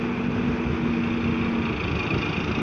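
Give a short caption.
Tractor diesel engine running steadily while it powers a mounted hydraulic grab loader lifting a load of sugarcane.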